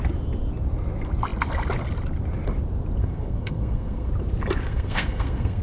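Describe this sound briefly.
Water splashing at the side of a boat, in two bouts, as a hooked largemouth bass is brought in, with small knocks and clicks on the boat over a steady low rumble.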